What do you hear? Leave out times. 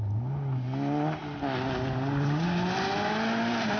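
Rally cars at competition speed, one after another: engines revving high and dropping back again and again as they change gear and slow for corners, with a hiss of tyres and road noise over them.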